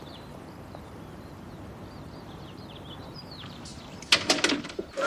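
Small birds chirping over a steady outdoor hiss, then a glass-paned wooden door shuts with a sharp knock and a short rattle about three and a half seconds in. A loud crash starts just before the end.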